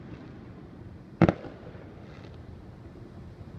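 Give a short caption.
Aerial fireworks shells bursting.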